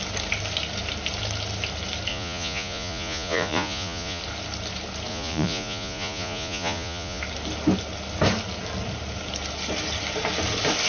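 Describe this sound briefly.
Sliced onions sizzling steadily in hot oil in an aluminium pressure cooker, with a few sharp clicks.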